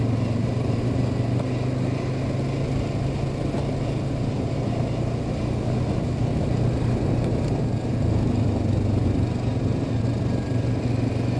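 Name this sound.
ATV engine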